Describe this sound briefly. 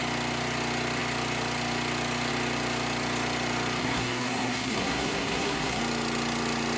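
Small gasoline engine running steadily, driving the hydraulic pump of a tire doubling machine. Its note shifts a few times as the hydraulic ram is worked.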